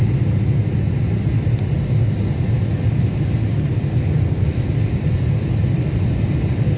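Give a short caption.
Steady low rumble of a Boeing 747-8 Intercontinental's GEnx engines and rushing airflow, heard inside the passenger cabin beside the wing while the airliner descends through cloud.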